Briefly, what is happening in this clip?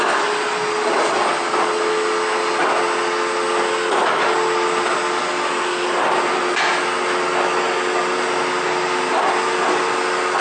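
Newgy Robo-Pong 1040 table tennis robot running.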